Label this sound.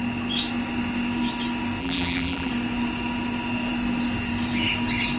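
birds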